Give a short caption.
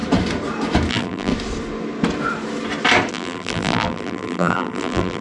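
Irregular metallic clinks and knocks of a hand tool working deep in an engine bay.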